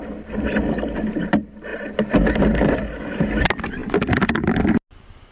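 White water of a small rapid splashing and rushing against a Royalex canoe, with repeated sharp knocks and bumps as the canoe is tossed and heels over. The sound cuts out suddenly about five seconds in.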